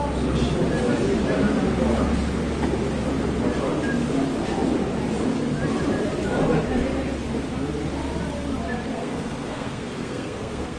Goppenstein, Umsteigen in Alpenbus in Richtung Lötschental
Umsteigen ins Lötschental, das Tal im sonnigen Wallis und mit dem besonderen Dialekt, wie Nebel alias Geifetsch, tönt schon nach Nebel nicht?
Ferden, Schweiz, 8 July 2011